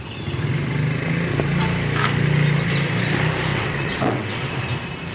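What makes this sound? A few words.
engine hum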